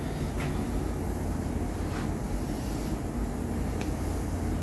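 Steady low rumble of a ferry's onboard machinery heard inside a passenger deck, with a couple of faint clicks.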